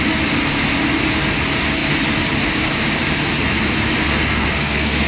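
DMG MORI DMU 125 P duoBLOCK five-axis machining center running inside its closed enclosure: a steady mechanical hum with a constant hiss, even throughout, with no distinct knocks or cuts.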